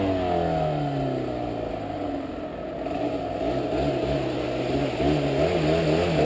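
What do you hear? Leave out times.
Yamaha DT 125 R's two-stroke single-cylinder engine under way, its revs rising and falling.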